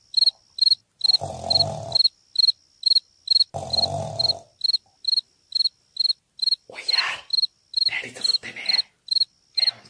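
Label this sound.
cricket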